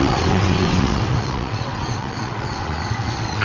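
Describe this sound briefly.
Busy street-market din: a steady low rumble of traffic.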